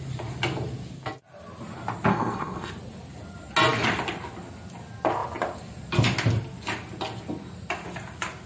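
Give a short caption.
Boiled mangrove clam shells clattering and a spatula scraping a metal wok as the clams are scooped into a plastic bowl: a run of irregular clacks and knocks.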